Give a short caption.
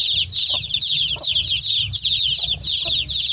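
Chickens: a dense, continuous high cheeping with short lower clucks scattered throughout.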